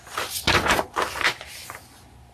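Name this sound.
paper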